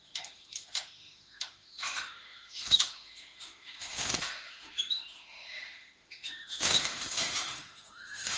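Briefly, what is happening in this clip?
Caged canaries chirping faintly in short, scattered calls, mixed with brief clicks and knocks from the birds moving about the cage.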